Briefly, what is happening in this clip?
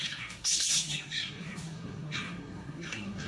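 Pet budgerigars chirping and squawking, a string of short, sharp calls throughout.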